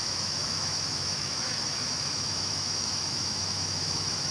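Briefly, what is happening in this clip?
Steady high-pitched insect chorus of crickets or katydids over a low hum.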